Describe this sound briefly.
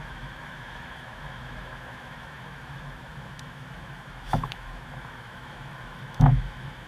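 Kayak on the water.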